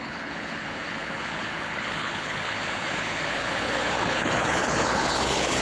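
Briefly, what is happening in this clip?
A van towing a small open trailer drives past over the level crossing: engine and tyre noise builds to a peak and fades.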